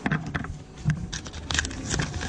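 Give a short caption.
Handling noise: a USB charging cable and its packaging being handled on a desk, a quick irregular run of small clicks and knocks.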